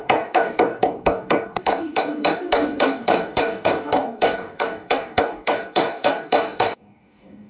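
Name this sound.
hammer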